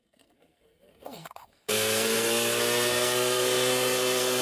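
After a brief voice sound, a motorcycle engine at steady revs comes in abruptly about two seconds in. It is loud and close, over a steady hiss of wind and road noise.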